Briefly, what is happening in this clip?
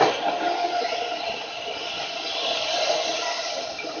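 Seibu 30000 series electric train running: a steady rush of wheel and rail noise.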